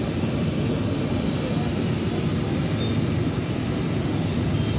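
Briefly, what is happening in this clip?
Steady low roar of a gas-fired deep fryer cooking French fries.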